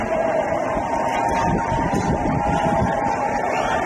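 Isha call to prayer from a distant mosque loudspeaker, one long held note, over a steady rumble of outdoor street noise picked up by a phone.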